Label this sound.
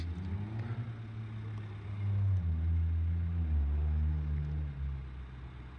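car engine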